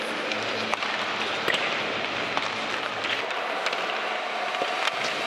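Ice hockey warm-up on the rink: skates scraping across the ice and scattered sharp clacks of pucks striking sticks and boards, over a steady wash of arena noise.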